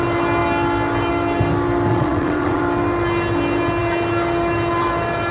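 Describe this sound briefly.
Indian Railways WAP-4 electric locomotive's horns sounded from the train it hauls.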